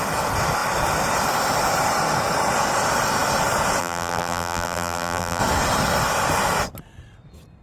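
Handheld gas soldering torch burning with a steady hiss while it heats a copper elbow joint and solder is fed in. The hiss cuts off suddenly about six and a half seconds in.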